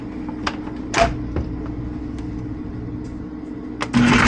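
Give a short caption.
Kitchen prep with a knife on a cutting board while carrot sticks are cut and set up: scattered sharp clicks and taps.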